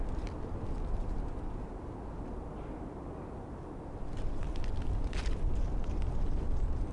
This is one of my first experiments recording with a Sound Devices; the set-up is Sound Devices 702 plus Audio Technica BP4029 stereo microphone. I am not sure if I had the channels linked correctly, as I had to boost the left a little in post-production to balance left and right channels. Haren is a very quiet district on the outskirts of Brussels, and the day we visited was very windy. There are many trains passing through, and lots of quiet green pockets of land. I was standing in a sheltered spot beside the wall that surrounds St Catherine's Church. I could hear very close by, the sounds of birds and the wind moving through the ivy; and more distantly, the trains passing and traffic moving gently in the nearby square. It is not my favourite recording ever; it's a little windy in places. However it does document a careful listening experience in what was to me a completely foreign land and sound scape.